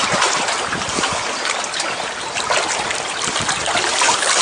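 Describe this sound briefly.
Small waves of the lake lapping and trickling against shoreline rocks, with irregular little splashes and clicks.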